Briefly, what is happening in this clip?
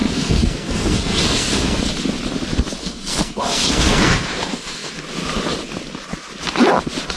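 Rustling of a nylon sleeping bag and clothing.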